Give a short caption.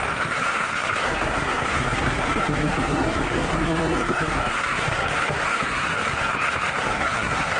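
Onboard sound of a vintage twin rear-engine racing kart at speed: its engines run hard, rising and falling in pitch as the driver gets on and off the throttle through the corners, with a steady rush of air over the microphone.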